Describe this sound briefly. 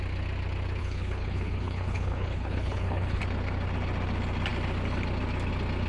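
Engine idling steadily.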